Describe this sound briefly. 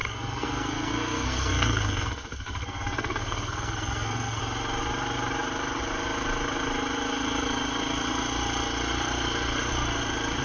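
ATV engine running as the four-wheeler rides a rough dirt trail.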